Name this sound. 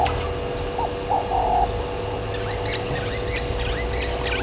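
frog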